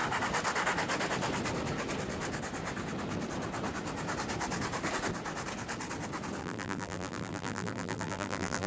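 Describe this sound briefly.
A steam-hauled heritage passenger train running, heard from an open carriage window: a steady rumble of the carriages with a rapid clatter of wheels over the rails.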